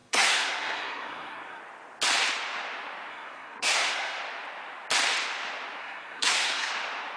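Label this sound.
rifle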